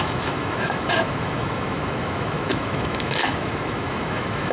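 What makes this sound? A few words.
knocks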